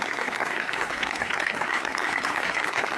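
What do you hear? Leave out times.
Large crowd applauding steadily, many hands clapping together.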